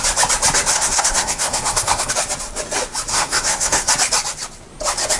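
Long-bristled flat hog-bristle brush scrubbing quickly back and forth across canvas, laying a thin wet wash of gamsol-thinned yellow ochre oil paint. The strokes come several a second, with a short pause about five seconds in.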